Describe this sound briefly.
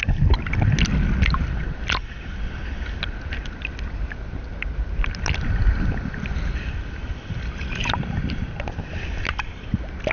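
Water sloshing and gurgling around a diver's camera held at the surface, with frequent irregular sharp clicks and knocks.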